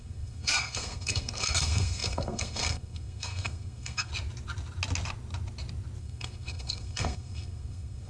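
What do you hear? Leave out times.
Hands cleaning and handling a Smith Corona Silent typewriter and its removed body panels: a cotton swab scrubbing the plastic in several scratchy rubbing passes, with scattered clicks and taps of plastic and metal parts.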